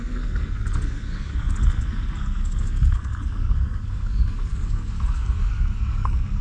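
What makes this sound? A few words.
wind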